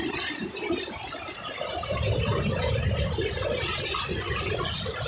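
Shallow river rapids rushing and splashing over rocks, a steady noise that swells a little about two seconds in.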